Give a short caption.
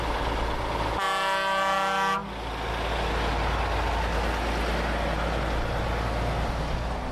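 Show trucks driving past one after another with diesel engines rumbling, sounding their air horns.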